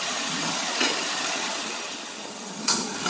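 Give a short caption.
Besan sev deep-frying in oil in a metal kadai, giving a steady sizzle. A few sharp clinks of a perforated metal spoon against the pan break in.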